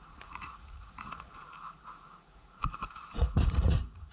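Handling noises from a two-stroke moped cylinder being turned over in the hand: a sharp click just before three seconds in, then a quick run of knocks and rubbing.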